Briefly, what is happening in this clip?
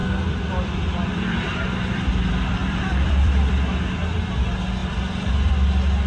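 Lifted mud truck's engine running at idle.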